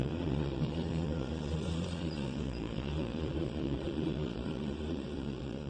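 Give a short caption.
Freight train cars rolling past a grade crossing.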